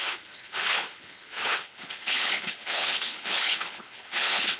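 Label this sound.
broom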